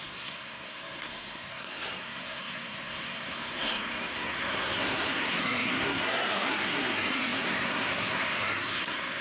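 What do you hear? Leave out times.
Outdoor ambience.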